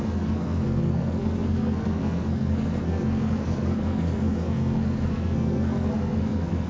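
A small passenger boat's engine running steadily, a low even drone heard on board while it cruises.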